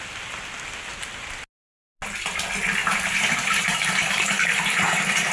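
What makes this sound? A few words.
fountain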